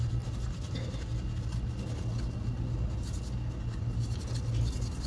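Cloth rubbing and wiping across the smoked plastic front cover of a Sony Dream Machine clock radio: a faint, fast run of scratchy strokes over a steady low hum.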